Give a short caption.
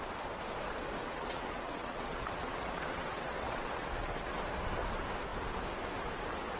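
A steady, high-pitched chorus of insects drones without a break, over the even rush of a mountain stream in the valley.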